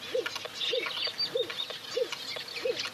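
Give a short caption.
Crested pigeon cooing in display.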